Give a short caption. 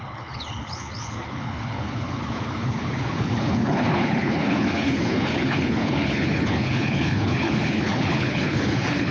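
Freight train hauled by a DB class 185 TRAXX electric locomotive passing close by.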